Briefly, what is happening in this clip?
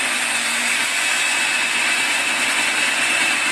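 Porter-Cable corded circular saw running steadily under load as it cuts across the bottom of a mahogany door, a loud continuous whine without a break.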